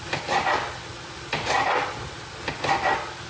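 Kitchen knife slicing through smoked sausage on a cutting board: a short sawing rasp and tap with each cut, about one cut a second.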